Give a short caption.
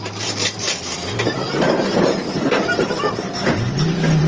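Workshop noise.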